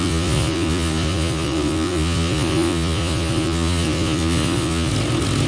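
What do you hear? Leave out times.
RANEW 130 zigzag sewing machine running steadily as it stitches free-motion embroidery.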